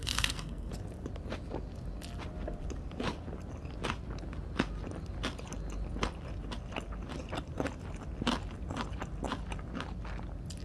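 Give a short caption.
Biting into fresh Vietnamese spring rolls (rice paper wrapped around crisp lettuce) and chewing them with dense crunching.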